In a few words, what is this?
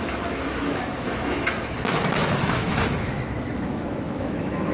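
roller coaster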